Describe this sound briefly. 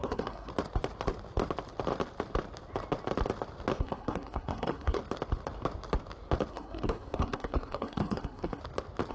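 Fireworks: many aerial shells bursting in quick succession, a dense, unbroken barrage of bangs and crackle.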